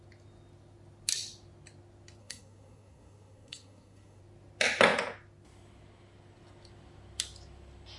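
Scattered sharp clicks and knocks of hard parts being handled on a workbench during a tool restoration, the loudest a short clatter about four and a half seconds in and another knock just before the end.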